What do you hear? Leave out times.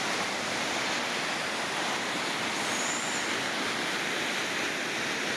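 Rapids cascading down sloping rock slabs.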